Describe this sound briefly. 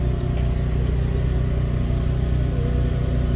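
A car running on the road, engine and road noise making a steady low drone that holds even throughout.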